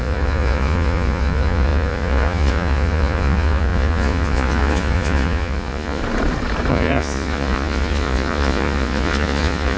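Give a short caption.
Mountain bike rolling over a rough, stony trail: a steady rumble of tyres on rock with frequent small rattles and knocks from the bike, and wind buffeting the body-mounted camera's microphone.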